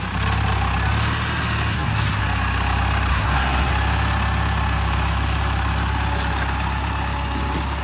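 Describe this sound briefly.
New Holland TS90 tractor's diesel engine running steadily under load while pulling a disc plough through hard, dry soil.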